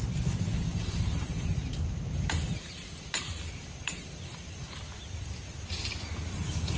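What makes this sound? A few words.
knife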